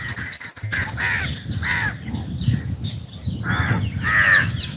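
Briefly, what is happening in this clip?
Crows cawing over and over, with other birds chirping and a low rumbling noise that comes and goes.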